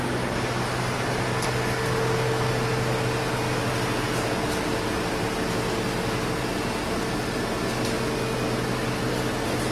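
Steady machinery hum of injection moulding machines running, with a constant low drone and a fainter mid-pitched tone over a wash of noise, plus a few faint ticks.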